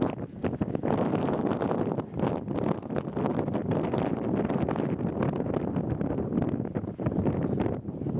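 Strong wind buffeting the camera's microphone in loud, uneven gusts.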